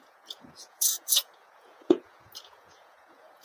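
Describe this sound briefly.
Close-up eating sounds of someone chewing and picking through a fish head by hand: scattered wet clicks and smacks.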